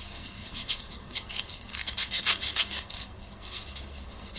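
A cutter blade shaving polyurethane foam by hand, a run of short scraping strokes in the first three seconds, then quieter scraping.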